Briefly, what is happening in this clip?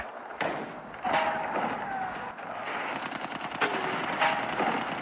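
Battle gunfire: a continuous rapid rattle of machine-gun fire.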